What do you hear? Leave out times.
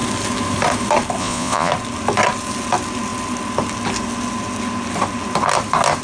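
Diced onions sizzling in a nonstick grill pan, with sharp scrapes and taps of a utensil stirring them now and then.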